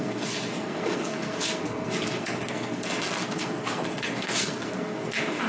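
Dry-erase marker drawing on a whiteboard: a string of short, irregular scratchy strokes, over a steady hum in the room.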